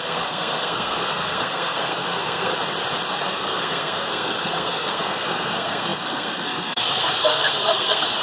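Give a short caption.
A waterfall's steady rush of water falling onto rock and into its pool.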